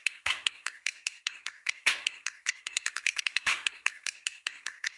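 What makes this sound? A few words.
clicks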